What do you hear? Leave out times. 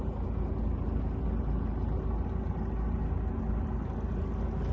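A fishing boat's engine idling steadily, a constant low rumble with a few steady tones held throughout.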